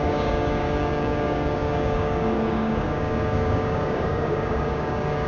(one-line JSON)
{"title": "Ascolto il tuo cuore, città, I listen to your heart, city. Several chapters **SCROLL DOWN FOR ALL RECORDINGS** - Night with Shruti box in background in the time of COVID19 Soundscape", "date": "2020-05-12 22:43:00", "description": "\"Night with Shruti box in background in the time of COVID19\" Soundscape\nChapter LXXIV of Ascolto il tuo cuore, città. I listen to your heart, city\nTuesday May 12th 2020. Fixed position on an internal terrace at San Salvario district Turin, fifty two days after emergency disposition due to the epidemic of COVID19.\nStart at 10:43 p.m. end at 11:07 p.m. duration of recording 23’52”", "latitude": "45.06", "longitude": "7.69", "altitude": "245", "timezone": "Europe/Rome"}